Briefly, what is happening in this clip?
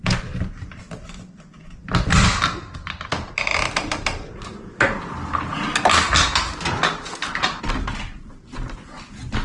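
Irregular knocks, clicks and thumps in a small room.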